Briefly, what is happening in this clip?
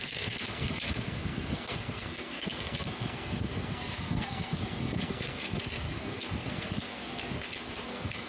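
GuoGuan YueXiao 3x3 speedcube being turned fast in the hands, a rapid run of plastic clicks and clacks as the layers snap round.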